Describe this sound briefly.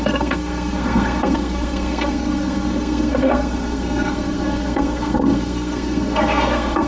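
Lobster tails frying in a pan, a steady sizzle with scattered clinks and knocks of utensils and pans.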